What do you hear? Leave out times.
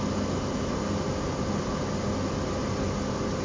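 Cessna 208 Grand Caravan's Pratt & Whitney PT6A turboprop engine and propeller running steadily, heard inside the cabin: a loud, even drone with several steady hums and a high-pitched whine.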